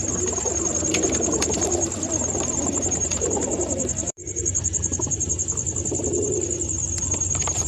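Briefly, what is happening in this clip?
Domestic pigeons cooing over and over in a cage, with a steady high-pitched whine behind them.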